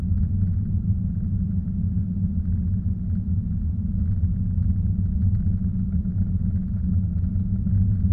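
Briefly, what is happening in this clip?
Steady low rumble of a car's engine and tyres on a snow-covered road, heard from inside the cabin.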